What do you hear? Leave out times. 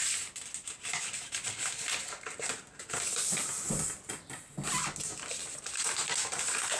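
A sheet of A4 paper rustling and crinkling as it is folded by hand, with irregular short crackles as the creases are pressed down.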